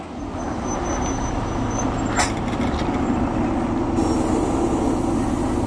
Sound effects > Vehicles
final bus 11
bus, finland, hervanta